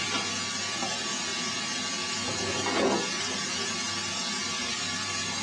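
Steady hissing rush from a charcoal-fired iron bloomery furnace as its front is broken open, with one brief louder sound about halfway through.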